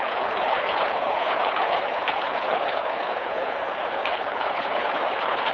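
Steady rain falling, an even hiss with scattered small drop ticks, on an old band-limited film soundtrack.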